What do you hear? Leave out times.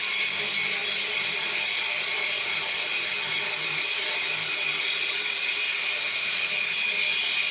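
Bosch GWS 8-100 CE angle grinder fitted with a 7-inch circular saw blade, running steadily with a high whine on its low speed setting.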